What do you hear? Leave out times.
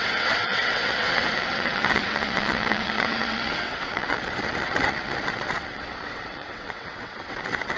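Wind and road noise rushing over a camera mounted on a moving motorcycle.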